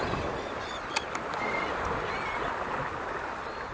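Steady rush of sea water and wind along a small boat's hull, with a single sharp click about a second in.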